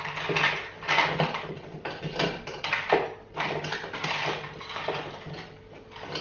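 Frozen mango chunks tipped from a bowl, clattering into a food processor bowl as a run of irregular small knocks.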